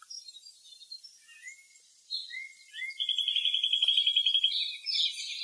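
Songbirds calling: scattered high chirps and short rising notes, then a fast, even trill lasting a second and a half or so in the middle, followed by more chirping near the end.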